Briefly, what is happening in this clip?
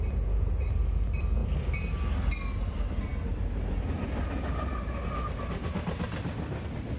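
CSX freight train led by diesel locomotives, the lead one an SD60I, approaching and passing.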